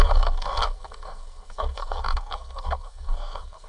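Camera handling noise: rubbing and scraping against the microphone with low rumbling thumps, loudest in the first second, then scattered light clicks and knocks as the camera is moved about.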